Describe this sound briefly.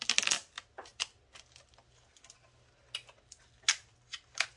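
Hands handling a stainless steel stovetop shelf while peeling the backing off its adhesive magnet strips.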